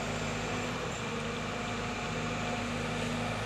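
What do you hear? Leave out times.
Sumitomo SH210 hydraulic excavator's diesel engine running steadily, a constant engine rumble.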